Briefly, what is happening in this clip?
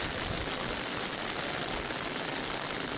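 Steady rain falling on a fabric umbrella held just overhead, heard from underneath it.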